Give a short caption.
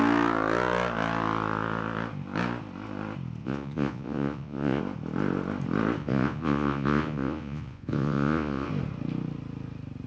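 Trail motorcycle engines.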